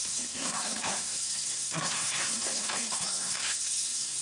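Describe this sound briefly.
Mussel shells clicking and scraping in clusters as they are handled and cleaned at a kitchen sink, over a steady hiss of running tap water.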